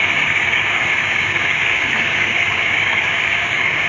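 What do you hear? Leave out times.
Flour-and-egg-coated crab deep-frying in a pot of hot oil.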